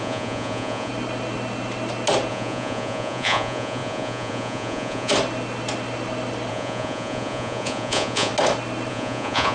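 Computer keyboard keys pressed one at a time, about ten sharp clicks at irregular spacing with a quick run of four about eight seconds in, over a faint steady hum.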